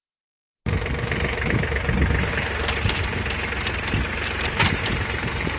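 Tractor engine running while a tractor-mounted potato digger works through the soil: a steady mechanical noise with scattered clicks and rattles, starting about a second in after a moment of silence.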